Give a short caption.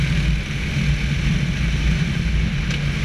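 Racing kart engine running under throttle, heard from a camera mounted on the kart, with a deep rumble underneath.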